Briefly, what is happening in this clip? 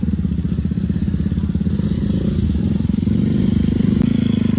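Stunt motorcycle's engine running at steady, fairly low revs during slow-speed circling, with little change in pitch.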